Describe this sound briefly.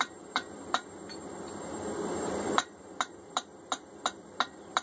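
Hand hammer striking hot steel held in tongs on an anvil.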